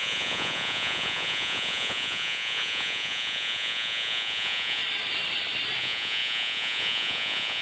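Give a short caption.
Handheld electric angle grinder with a cutting disc cutting a groove into a brick wall: a loud, steady high whine with gritty grinding.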